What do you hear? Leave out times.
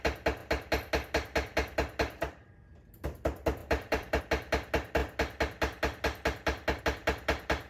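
Homemade belt-driven power hammer forging a red-hot bar of 1/2-inch 4140 steel.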